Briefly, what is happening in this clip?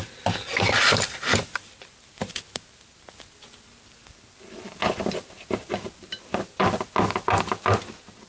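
Light plastic taps and clicks of Littlest Pet Shop toy figurines being hopped by hand across a wooden surface, coming in several quick flurries with quiet pauses between.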